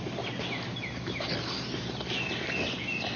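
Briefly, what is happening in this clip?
Mastiff puppies moving about in grass while hunting a mole: faint rustling and padding with scattered small clicks.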